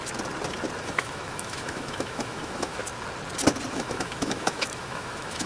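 J-clip pliers crimping J-clips onto the wire mesh of a rabbit cage, with scattered light metallic clicks and rattles of the wire. The sharpest clicks come about three and a half seconds in and again about five and a half seconds in.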